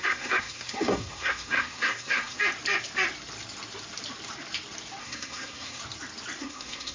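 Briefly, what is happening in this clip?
Ducks quacking in a quick run of about ten calls.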